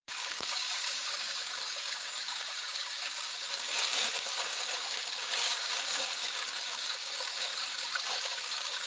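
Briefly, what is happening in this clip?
Small woodland waterfall trickling and splashing over rock ledges at low late-season flow, a steady hiss of falling water.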